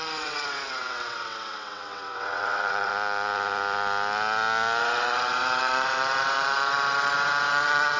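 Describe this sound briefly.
Vintage two-stroke kart engine heard onboard under racing load.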